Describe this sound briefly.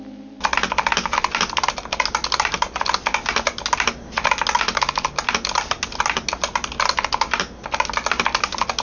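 Dustsilver D66 65% mechanical keyboard with Gateron Brown switches being typed on quickly and without let-up.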